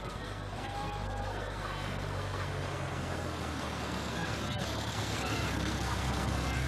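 Engine of a miniature park-railway locomotive: a steady low drone that slowly grows louder as the train pulls in and rolls past the platform, with riders' voices faintly over it.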